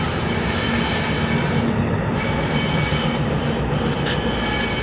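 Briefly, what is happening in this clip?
Freight trains passing: a steady rumble of diesel locomotives and rolling cars.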